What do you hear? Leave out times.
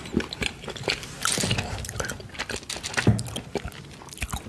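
Close-miked chewing of milk chocolate, with wet mouth clicks and smacks throughout. A couple of soft swishes come from a fluffy brush sweeping across the microphone.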